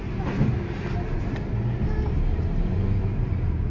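Low, steady rumble of a car's engine and tyres heard from inside the cabin as the car pulls away at low speed, a little louder in the second half.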